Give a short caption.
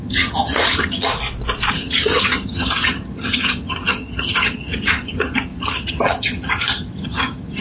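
A person chewing soft, saucy seafood, with many small wet mouth clicks and lip smacks.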